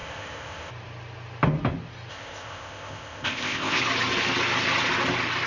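Water being poured out of a slow cooker's ceramic crock into a kitchen sink, a steady splashing rush that starts a little past halfway. Before it, about one and a half seconds in, come a couple of knocks as the crock is lifted out of the cooker. A steady low hum runs underneath.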